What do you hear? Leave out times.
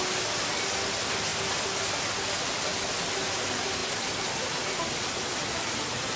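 Rain mixed with pea-size hail falling, a steady, even hiss.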